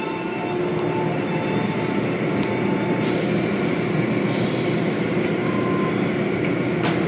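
Automatic car wash tunnel running: a steady mechanical rumble of the brush and curtain machinery with water spraying over a foam-covered car. A brighter hiss of spray swells about three seconds in and eases off a second or so later.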